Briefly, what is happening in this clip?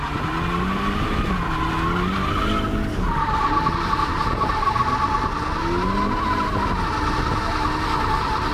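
Nissan S13's turbocharged SR20DE four-cylinder engine revving up and down repeatedly while drifting, with the tyres squealing in long, wavering stretches, heard from inside the cabin.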